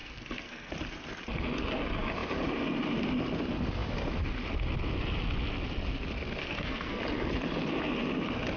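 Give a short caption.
Mountain bike riding over a snowy trail: tyres crunching and rolling over snow and stones, with the bike rattling over bumps in frequent sharp clicks and wind rumbling on the microphone.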